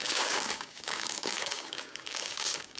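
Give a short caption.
Foil wrapper of a Topps WWE Undisputed trading-card pack being crinkled and pulled open by hand, an irregular run of crackles.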